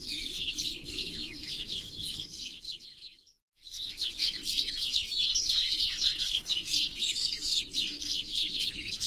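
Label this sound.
songbird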